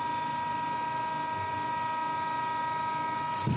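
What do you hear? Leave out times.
Hydraulic hot plate plastic ball welding machine running with a steady hum and a held high tone.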